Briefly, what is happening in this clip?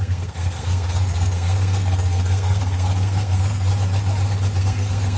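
Drag car's engine held at a loud, steady low drone on the starting line.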